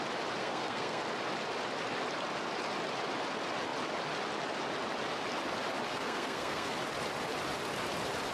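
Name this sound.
rain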